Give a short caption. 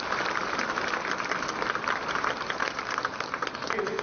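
Tennis racket striking the ball.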